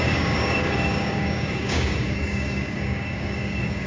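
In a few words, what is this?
rain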